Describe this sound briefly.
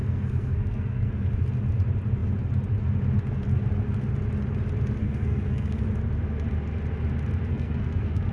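Car cabin noise while driving: a steady low rumble of the engine and tyres on a wet, snow-covered road, heard from inside the car.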